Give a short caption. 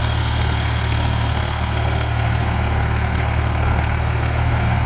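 Farm tractor's diesel engine running steadily under load while it pulls a rear-mounted rotary tiller through dry soil.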